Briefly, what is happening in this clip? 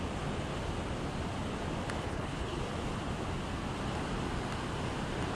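Turkey River floodwater rushing.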